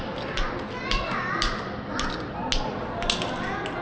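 A dozen or so sharp, irregular clicks, with a toddler's brief voice about a second in.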